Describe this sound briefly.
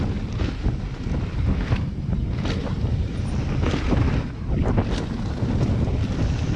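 Wind rumbling on an action camera's microphone as a mountain bike rides fast down a rocky dirt singletrack, with frequent irregular clacks and rattles from the bike and tyres over rocks.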